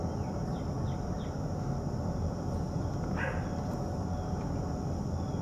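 Dusk outdoor ambience: a steady low rumble under a constant high insect chorus, with a few short bird chirps about half a second in. A little past halfway an animal gives one cry that slides down in pitch.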